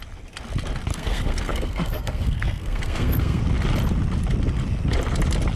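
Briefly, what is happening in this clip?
Transition Patrol mountain bike riding fast down a dry dirt trail, heard close from the rider's GoPro: tyres rolling and skidding over dirt and rocks, with the chain and frame rattling.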